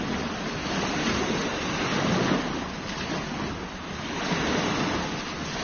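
Small sea waves washing onto the shore, the noise rising and falling in slow swells, with light wind on the phone's microphone.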